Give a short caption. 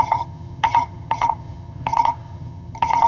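Carved wooden frog percussion instrument played with its wooden stick.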